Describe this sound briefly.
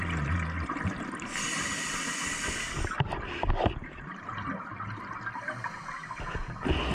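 Scuba diver breathing on a regulator underwater: slow breath cycles of hissing intake and rushing, gurgling exhaled bubbles, several times.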